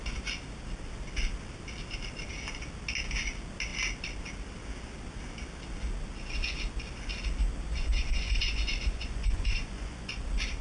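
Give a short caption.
Irregular short scraping strokes of a small hand scraper on porcelain mosaic floor tiles, clearing off leftover mortar residue.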